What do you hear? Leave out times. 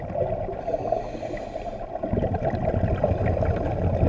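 Scuba diver breathing through a regulator, heard underwater through the camera housing.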